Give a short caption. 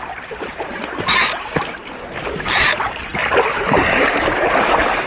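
Fast, shallow river riffle water rushing and sloshing close by.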